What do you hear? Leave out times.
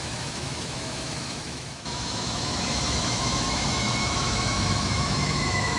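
Steady rushing background noise of an indoor glasshouse, like ventilation or air handling.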